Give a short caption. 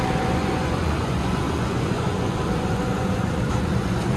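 Nissan Titan's 5.6-litre V8 idling steadily with a low hum.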